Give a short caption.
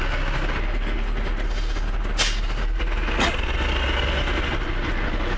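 Heavy diesel truck engines running in a slow-moving queue: a steady, loud, low rumble.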